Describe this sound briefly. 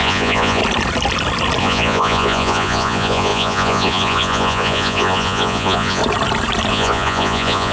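Small rocky stream running, water pouring in a little cascade over rocks into a shallow pool: a steady splashing trickle.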